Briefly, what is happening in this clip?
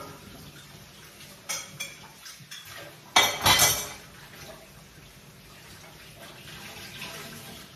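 Dishes and cutlery clattering in a kitchen sink: a run of sharp knocks.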